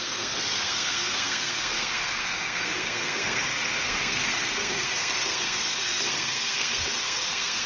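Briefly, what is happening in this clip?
Steady hissing train running noise with a faint high whine, swelling and easing slowly.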